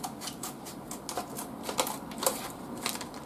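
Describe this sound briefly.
Handling and opening a fountain pen's paper and cardboard packaging: irregular light clicks, ticks and rustles.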